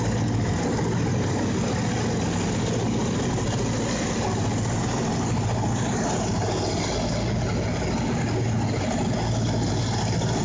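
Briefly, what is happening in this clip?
Steady, loud drone of a Ford Tri-Motor's three radial engines and propellers in cruise, heard from inside the cabin, with a slight pulsing in the low drone and wind rushing over it.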